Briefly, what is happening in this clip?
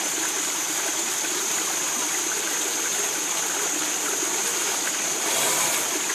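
Shallow river running over stones: a steady rush of flowing water.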